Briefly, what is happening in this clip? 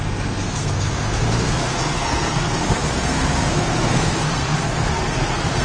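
Road traffic.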